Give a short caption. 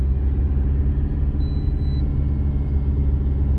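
Car engine and road noise heard from inside the moving car: a steady low rumble with engine hum.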